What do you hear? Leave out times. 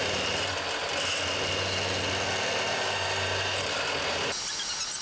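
A drill bit in a milling machine's chuck cutting into a steel bracket, with a steady squealing hiss.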